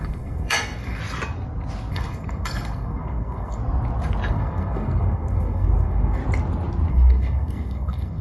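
Knife and fork on a ceramic plate, cutting up a pancake: a sharp clink about half a second in, then a few light taps and scrapes.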